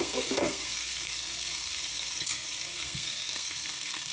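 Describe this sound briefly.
Fish frying in hot oil in a nonstick pan: a steady sizzle.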